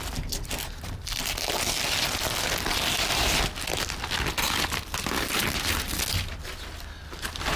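Newspaper masking being pulled off a painted door and crumpled up, the paper crinkling and tearing in irregular bursts.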